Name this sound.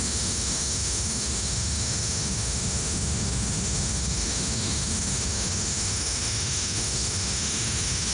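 spray gun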